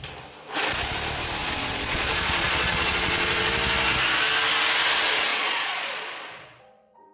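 Electric hammer drill boring into ceramic wall tile with a masonry bit: a short burst at the start, then it runs steadily from about half a second in and winds down near the end, with a fast hammering pulse under the grinding noise.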